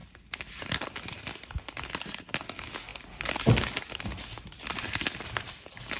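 Small plastic zip bags of diamond-painting drills crinkling and crackling as they are handled and turned in the fingers, with one louder crackle about halfway through.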